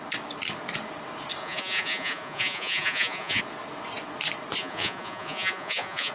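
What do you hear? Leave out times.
A deck of tarot cards being shuffled by hand.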